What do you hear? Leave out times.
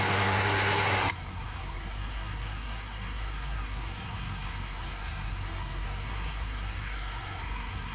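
Diesel engines of heavy earthmoving machines (bulldozer and dump truck) running at work: a loud, deep, steady engine drone whose pitch steps up and down.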